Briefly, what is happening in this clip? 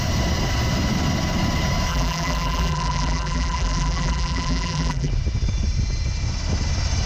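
Steady aircraft engine noise: a heavy rumble with a high, even whine over it, as heard aboard the aircraft filming.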